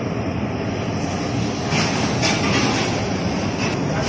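Commercial kitchen background noise: a steady low rumble with a few light knocks.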